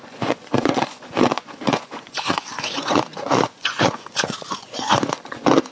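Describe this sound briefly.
Crushed white ice being bitten and chewed close to a clip-on microphone.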